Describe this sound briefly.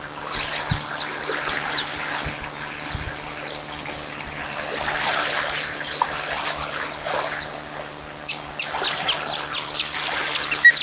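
Wind gusting over an outdoor microphone.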